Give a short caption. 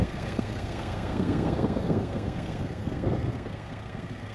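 Volvo FH500 tractor unit's 13-litre straight-six diesel engine idling steadily, an even low hum.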